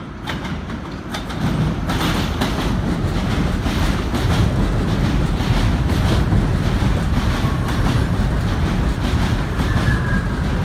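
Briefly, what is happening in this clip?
R68 subway train pulling into the station: steel wheels clattering over rail joints, with a faint brake squeal as it slows to a stop.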